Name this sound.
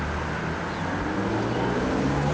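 vehicle engine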